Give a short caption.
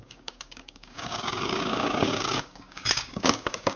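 Cardboard shipping case being opened and handled.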